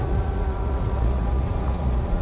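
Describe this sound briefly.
1994 Mazda Miata's 1.8-litre four-cylinder engine under load at track speed, over a steady low rumble.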